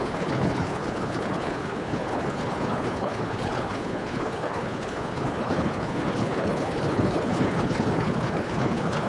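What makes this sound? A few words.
rain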